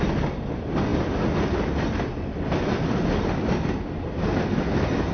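CSX covered hopper cars of a freight grain train rolling past at close range: a steady rumble of steel wheels on the rails, its higher part easing about every second and a half.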